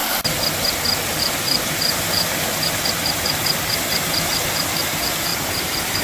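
Steady rush of a river running over rock ledges and small cascades. A faint high ticking, about three a second, runs through it.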